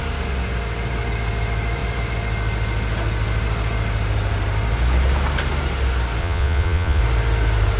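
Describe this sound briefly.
Hummer H3 4WD engine running at low revs as it crawls over deep ruts, its note swelling and easing with the throttle.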